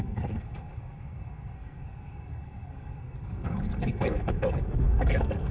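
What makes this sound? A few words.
car road noise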